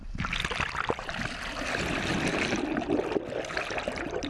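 Seawater rushing and bubbling over the microphone as it is plunged beneath the surface, starting about half a second in and cutting off suddenly near the end as it comes out.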